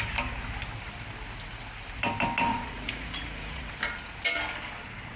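Potato patties (perkedel) deep-frying in hot oil in an aluminium wok: a steady sizzle while they are still pale, not yet golden. A few sharp clicks and knocks sound over it, the loudest pair about two seconds in.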